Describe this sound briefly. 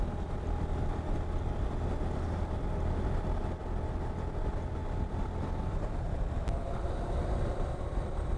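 Motorcycle being ridden along a road, its engine running at a steady pace under heavy wind rumble on the microphone.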